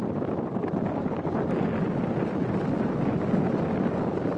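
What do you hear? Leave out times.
Steady rush of wind buffeting the microphone at the bow of a moving river taxi boat, over the boat's running noise and water.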